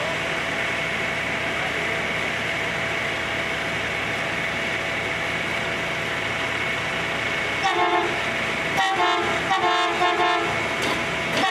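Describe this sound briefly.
Diesel engines of railroad maintenance-of-way machines running steadily with a constant hum.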